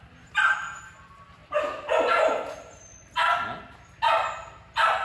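A kennel dog, a Bac Ha dog, barking five times about a second apart, the second bark drawn out longer.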